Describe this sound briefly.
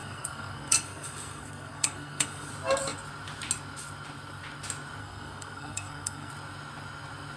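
Sharp, scattered clinks of chopsticks knocking against a stainless-steel pot while instant ramen noodles boil in it, over a steady hum.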